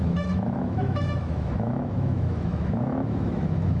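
Scania 164L 480 V8 truck engine rumbling as the truck pulls slowly away under load. A horn gives two short toots, about half a second and just over a second in.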